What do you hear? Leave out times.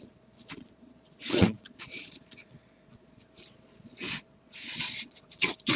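Burlap fabric rustling and scraping in short, irregular bursts as it is pulled tight and pressed around a lampshade.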